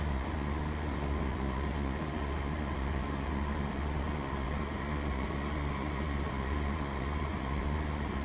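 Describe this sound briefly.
Steady room noise with no speech: a low hum with a faint hiss above it, even throughout.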